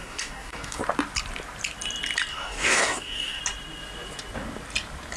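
Close-miked wet squelching and clicking of fingers mixing water-soaked rice (panta bhat), with chewing and lip smacks: a string of short, irregular wet smacks and a longer slurpy smear about two and a half seconds in.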